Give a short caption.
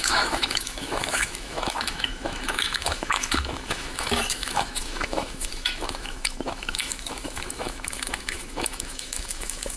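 Close-miked eating of cooked lobster: chewing and crunching, with many short sharp cracks of the shell being broken and pulled apart by hand.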